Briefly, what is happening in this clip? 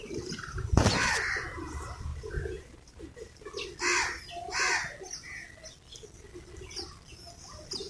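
House sparrows chirping faintly in short, scattered calls.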